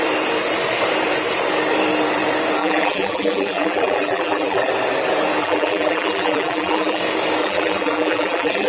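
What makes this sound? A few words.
hair dryer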